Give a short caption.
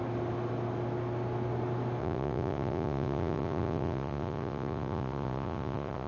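Car gearbox whining while driving: several high thin whine tones rise slowly in pitch with road speed, over the steady engine drone. The whine is the sign of a faulty, whining gearbox.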